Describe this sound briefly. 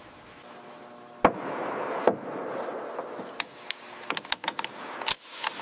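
Assembly-shop work noise: a faint hum.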